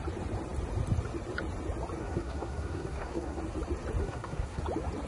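Steady, faint outdoor background noise with a few faint ticks.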